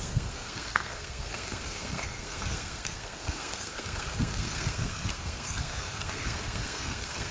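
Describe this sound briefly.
Wind buffeting the microphone in an uneven low rumble, over small waves lapping at a lake shore.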